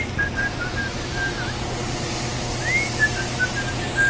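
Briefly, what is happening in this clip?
A person whistling a tune in three short phrases of gliding notes.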